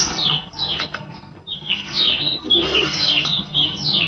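A bird chirping, a quick series of short notes that each slide downward in pitch. The chirps come in two runs, with a quieter gap of about a second near the start.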